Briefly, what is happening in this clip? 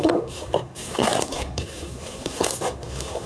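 Hands squeezing, pressing and kneading slime, making a run of sticky crackles and pops.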